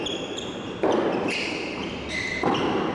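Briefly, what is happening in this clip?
Tennis rally in an indoor hall: repeated racquet strikes and ball bounces on a hard court, each echoing in the hall.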